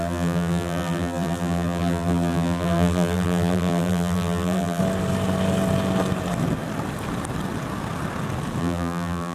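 Small motor boat's engine running at low revs, then revving up about two and a half seconds in, holding a steady higher note, and dropping back to a lower note about six and a half seconds in.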